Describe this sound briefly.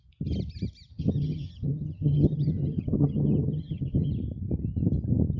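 Small birds chirping in the background.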